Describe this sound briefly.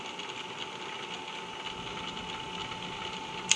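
Bridgeport Series I vertical milling machine humming steadily while its quill is lowered by hand with the quill feed handle.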